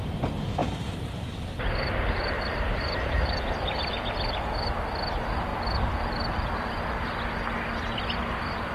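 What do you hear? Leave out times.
Narrow-gauge diesel locomotive heard from a distance as it approaches with its train.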